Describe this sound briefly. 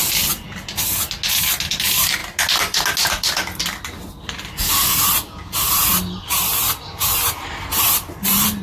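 Aerosol can of metal primer spraying in many short hissing bursts with brief gaps between them, laying down a first coat of primer.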